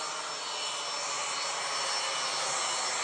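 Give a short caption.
Jet Provost's Armstrong Siddeley Viper turbojet running at taxi power: a loud steady rush with high, steady whistling tones on top.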